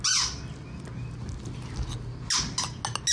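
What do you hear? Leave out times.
A squeaky dog toy being squeezed.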